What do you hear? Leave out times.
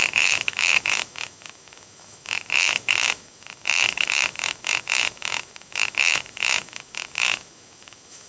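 Gravity-operated purr box from a kitten plush, mounted inside a fursuit head, purring in rattly bursts as the head is shaken.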